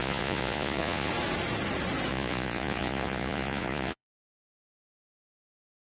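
Steel belt pastille cooler line running in the plant: a loud, steady machine noise that cuts off suddenly about three and a half seconds in.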